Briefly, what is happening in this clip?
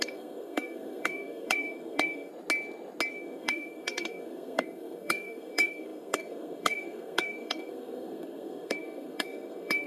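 Hand hammer forge-welding a hot steel cable on an anvil.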